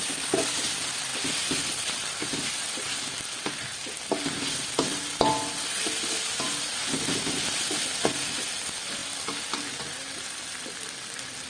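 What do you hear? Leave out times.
Blended dried-chilli paste with lemongrass and shallots sizzling in hot oil in a metal wok, stirred and scraped with a metal spatula that clinks against the pan.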